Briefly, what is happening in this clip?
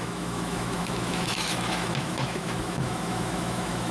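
Handling of an iPad mini 4 and its cardboard box: a scatter of light clicks and taps, with a brief sliding hiss, as the tablet is lifted from its tray and set down on the desk. A steady low electrical buzz runs underneath.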